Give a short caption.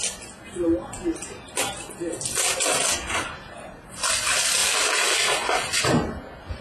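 Trading cards and packaging handled on a tabletop.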